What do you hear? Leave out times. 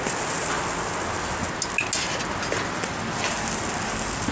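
Hotteok frying on a flat steel griddle, a steady sizzle, while a stainless steel hotteok press flattens the dough.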